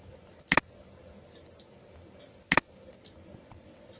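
Two computer mouse clicks about two seconds apart, each a sharp click followed at once by a softer one, with a few faint ticks in between.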